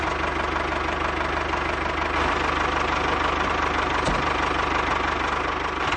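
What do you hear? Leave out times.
Small electric motor on a toy DIY tractor running and driving a miniature chaff cutter by belt, the blades chopping fed grass with a rapid, even clatter.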